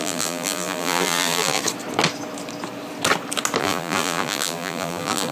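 Treat bag crinkling in the hand as dog treats are handled: irregular sharp crackles scattered throughout, over a faint steady hum.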